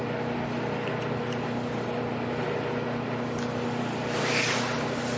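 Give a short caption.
Steady hum of an indoor range's ventilation.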